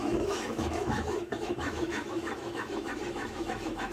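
Metal spoon scraping round the bottom of a black kadai as yogurt curry is stirred without pause, in a steady run of short repeated strokes. The constant stirring keeps the heated yogurt from curdling.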